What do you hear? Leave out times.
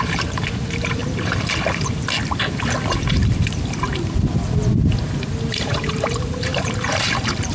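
Hands groping in shallow muddy water, with irregular small splashes, sloshing and squelches of mud, and a few low thuds.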